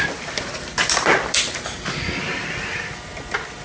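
A few light clicks and taps from items being handled on a cluttered workbench, three sharp ones close together about a second in and a faint one near the end, over quiet room tone.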